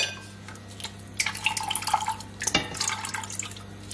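Stock dripping and trickling from a mesh strainer back into a stainless stockpot, with scattered light clicks and scrapes as a wooden spoon presses the solids against the mesh. A steady low hum runs underneath.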